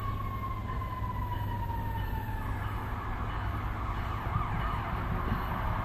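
Emergency vehicle siren: a slow falling wail for about three seconds, then switching to a fast warbling yelp, over a steady low rumble.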